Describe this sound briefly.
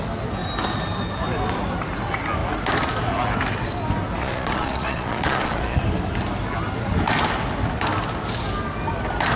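Squash ball being struck by rackets and hitting the walls of a glass show court during a rally.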